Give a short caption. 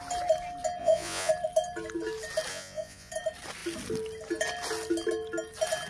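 Bells on grazing cows clanking irregularly, in clusters of strikes as the cows move their heads to feed.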